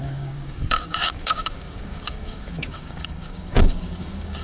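Handling noise of hands on a camera: a quick run of sharp clicks and knocks about a second in, one more click, then a heavy thump near the end, over a steady low hum.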